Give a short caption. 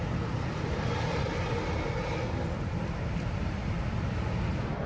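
Diesel semi trucks running as they pull past with other traffic: a steady low engine drone that changes pitch as different trucks go by, over road noise.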